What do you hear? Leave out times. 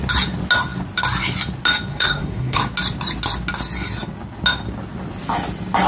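A utensil stirring thick mango purée in a pan over low heat, scraping across the pan bottom in a quick, irregular run of strokes.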